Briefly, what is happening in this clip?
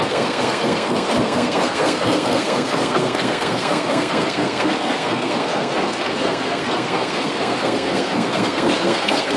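A Samyoung FSK-4430 jaw crusher crushing granite fed from a vibrating feeder: a loud, steady clatter of breaking and tumbling stone over the running machinery.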